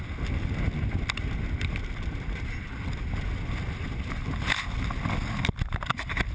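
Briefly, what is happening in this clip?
Wind buffeting the microphone of an action camera mounted on an inflatable tube towed at speed over water, with water rushing and spraying around the tube.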